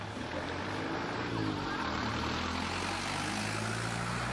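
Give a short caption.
Road traffic at a street crossing.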